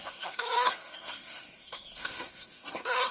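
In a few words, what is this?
chicken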